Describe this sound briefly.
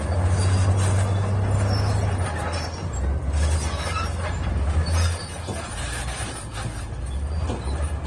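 Komatsu D68E bulldozer working: its diesel engine runs with a deep, steady note that shifts as the load changes, under a continuous clatter of tracks and pushed rock.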